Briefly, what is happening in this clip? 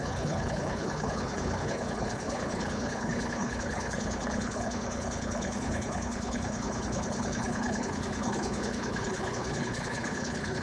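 Cummins 350 Small Cam diesel truck engine of a Crane Carrier drill-rig carrier idling steadily.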